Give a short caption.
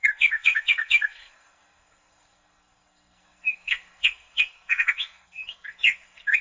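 A songbird singing.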